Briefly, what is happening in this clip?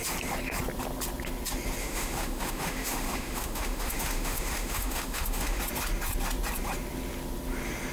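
Paintbrush stroking acrylic paint onto a stretched canvas: faint, irregular scratchy brushing sounds, with a low steady hum underneath.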